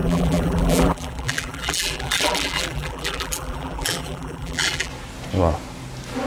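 A steady background rumble cuts off about a second in. After it comes a metal spoon clinking against small dishes on a metal tray, several short separate clinks.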